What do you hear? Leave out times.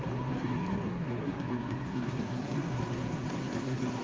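A steady low hum, with a plastic spatula scraping and tapping against a non-stick frying pan while fried rice is stirred.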